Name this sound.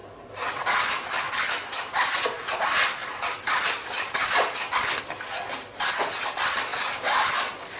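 hand plane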